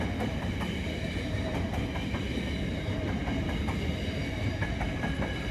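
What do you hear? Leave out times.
Freight train of covered bulk wagons rolling past close by: a steady rumble with wheels clicking over the rail joints, and a thin, steady high ringing above it.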